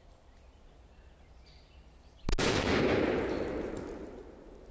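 A Korsar 8 firecracker going off: one very loud, sharp blast about two and a half seconds in, its rumble and echo dying away over the next two seconds.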